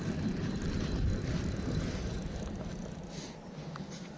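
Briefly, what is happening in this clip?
Zebco Dock Demon spincast reel being cranked, its gears whirring as a fish is reeled in.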